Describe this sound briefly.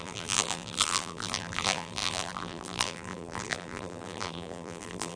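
A chocolate Labrador retriever chewing and crunching raw food.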